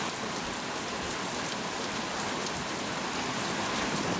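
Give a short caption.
Heavy rain pouring steadily on lawn, leaves and a pond.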